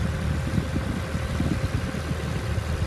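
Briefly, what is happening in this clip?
Landini 5865 tractor's diesel engine running steadily under load while driving a PTO-driven root harvester digging potatoes.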